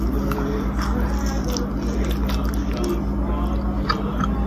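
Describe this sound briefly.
Close-miked chewing of Valentine's candy: irregular small crunches and wet mouth clicks, over a steady low electrical hum.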